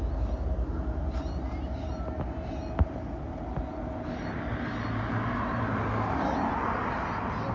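Freight train cars rolling past on the rails with a steady low rumble. There is one sharp click a little over two and a half seconds in, and a hiss of wheel and rail noise builds over the second half as the train's rear GE Evolution-series locomotive draws near.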